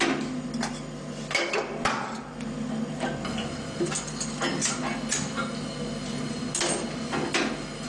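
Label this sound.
kettle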